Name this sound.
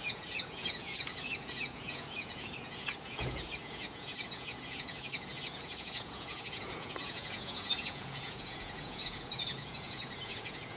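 kestrel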